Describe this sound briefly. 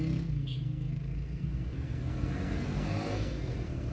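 City traffic heard from a car driving slowly: a steady low rumble of engine and road.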